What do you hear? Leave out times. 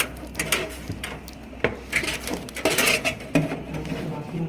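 Thin sheet-metal I/O shield clicking and rattling against the steel computer case as it is pressed into the rear port opening: a string of irregular sharp metallic clicks.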